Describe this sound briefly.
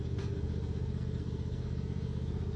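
Snapper Pro 48 commercial mower's engine running steadily, with a few sharp clicks and knocks.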